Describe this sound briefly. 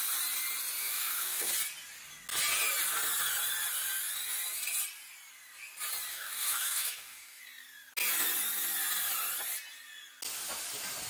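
Handheld electric circular saw cutting across a wooden plank, the blade whining loudly in the wood. The sound breaks off abruptly and starts again several times.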